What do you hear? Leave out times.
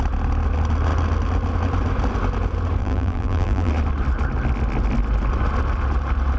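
Racing kart engine running hard on a lap, heard close up from on board the kart, its note shifting as the kart speeds up and slows.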